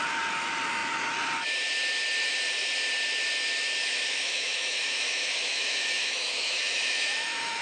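Electric paint spray gun running: a steady blower hiss with a thin whine. The whine jumps higher about one and a half seconds in, the low rumble drops away, and both return near the end.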